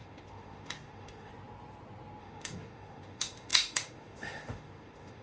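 Steel slide and action of a Makarov 9x18 pistol being worked by hand: a few light clicks, then a quick run of sharp metallic clacks about three to three and a half seconds in.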